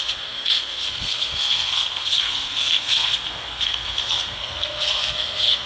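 A thin jet of water spraying from a small nozzle and pattering onto wet paving stones: a steady hiss broken by many irregular small splashes as a dog bites at the stream.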